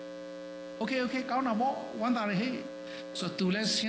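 Steady electrical mains hum from the sound system, heard alone for about the first second, then under a man's voice preaching into the microphone.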